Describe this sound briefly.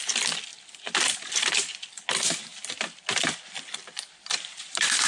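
Irregular crackling and snapping of dry brush and twigs, in uneven clusters of sharp snaps with short pauses between them.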